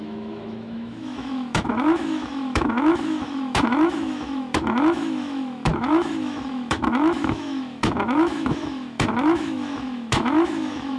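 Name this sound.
car exhaust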